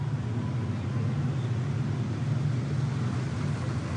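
Tractor-trailer truck driving past close by: steady low engine sound with road noise.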